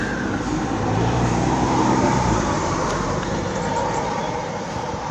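A motor vehicle passing by: a low engine hum that swells to its loudest about two seconds in and fades out before the three-second mark, over a steady outdoor background noise.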